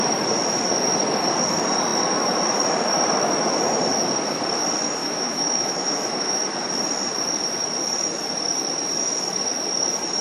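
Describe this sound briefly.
Crickets trilling steadily on one high pitch through the night air.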